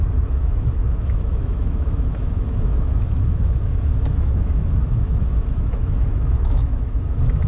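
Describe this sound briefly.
Wind rushing over the microphone of a camera riding on a moving bicycle: a steady deep rumble mixed with road noise.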